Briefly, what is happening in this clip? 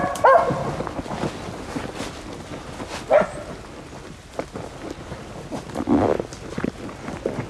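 Beagles baying as they run a rabbit on scent: quick strings of short, pitched barks. A run of barks comes first.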